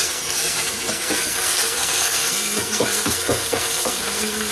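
Stainless steel plates and bowls clinking and knocking as they are handled and stacked, with a run of light knocks in the second half, over a steady hiss from the cooking on the gas stove.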